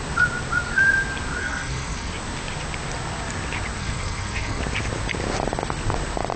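A pet eating grass, heard as a quick run of crunching, tearing clicks near the end. About half a second in there is a brief thin whistle-like tone that rises slightly.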